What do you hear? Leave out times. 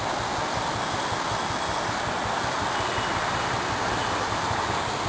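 Floodwater of a river in spate rushing loudly past a bridge, a steady noise of churning water.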